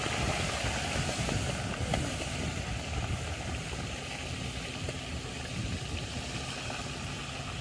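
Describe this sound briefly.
Portable gas canister stove burning at full flame under a pot of boiling fish: a continuous low rumble with a steady hiss above it.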